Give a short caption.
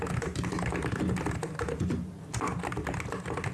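Fast, continuous typing on a computer keyboard.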